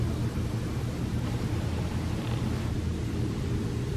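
Steady low rush of blizzard wind, even throughout, with no thunder clap.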